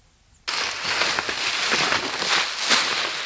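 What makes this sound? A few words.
tent fabric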